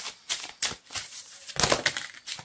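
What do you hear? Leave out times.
Oracle cards being shuffled by hand: a run of quick card flicks and rustles.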